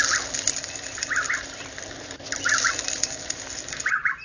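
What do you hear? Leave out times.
Birds chirping over a steady hiss, in several abruptly cut stretches.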